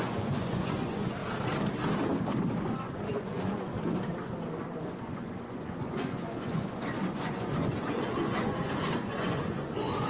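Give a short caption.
Casino floor ambience: a steady din of many people talking at once, mixed with slot-machine clatter and scattered short clicks.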